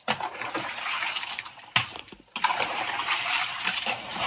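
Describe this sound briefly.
Ice water sloshing and splashing in a chest freezer as loose ice chunks are stirred and lifted with a wooden spatula, with several sharp knocks of ice and tools among the splashing.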